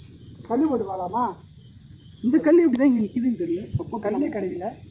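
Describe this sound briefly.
Steady high-pitched chorus of insects, typical of crickets, running without a break, with men's voices talking over it at intervals.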